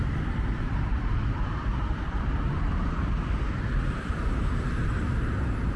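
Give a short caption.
Road traffic passing on a multi-lane road: a steady rumble of car engines and tyres.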